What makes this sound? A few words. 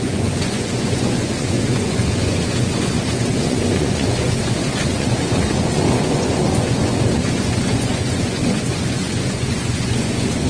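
thunderstorm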